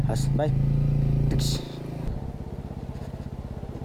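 Motorcycle engine running at low revs, louder in the first two seconds and then softer, with a short sharp noise a little before the middle.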